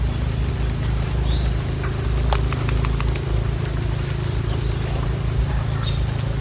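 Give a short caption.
A bird calling over a steady low rumble.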